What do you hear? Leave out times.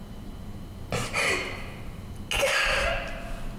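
A woman sobbing.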